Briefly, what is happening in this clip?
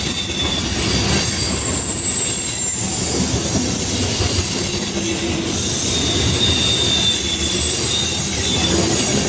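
Freight train of covered hopper cars rolling past at close range: steady rumble of steel wheels on the rails.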